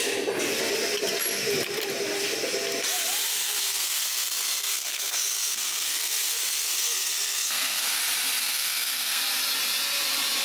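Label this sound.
compressed air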